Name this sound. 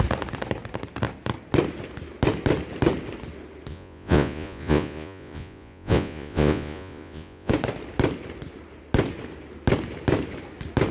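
fireworks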